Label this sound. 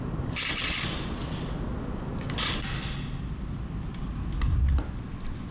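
airsoft gun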